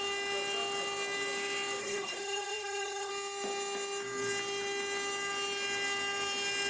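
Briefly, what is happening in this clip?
CNC-1218 router's high-speed spindle engraving a stone slab under a water coolant jet: a steady high whine with several overtones over a constant grinding hiss.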